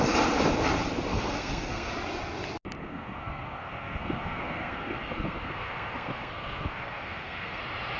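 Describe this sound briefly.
Jet engines of a Boeing 737 airliner on landing approach, rising to a loud rush as it passes overhead.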